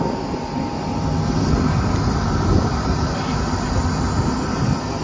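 Passenger boat's engine running with a steady, even drone.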